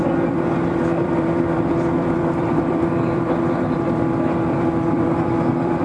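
Ainokaze Toyama Railway 413 series electric train heard from on board: a steady hum with a constant low tone over even rolling noise.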